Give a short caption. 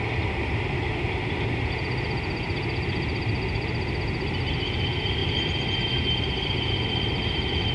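Savanna outdoor ambience.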